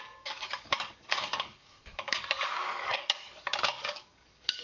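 Sheet-metal oil baffle inside a Jeep 4.0 valve cover being wiggled and pried loose with a screwdriver. Irregular metallic clinks, rattles and scrapes, with a longer stretch of scraping about halfway through.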